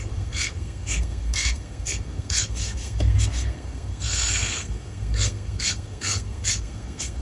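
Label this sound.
marker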